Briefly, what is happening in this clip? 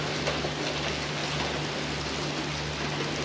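Steady rain falling, with a low, even hum underneath.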